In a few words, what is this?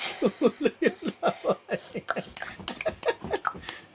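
voice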